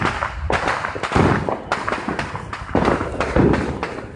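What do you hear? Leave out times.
Fireworks and firecrackers going off all around.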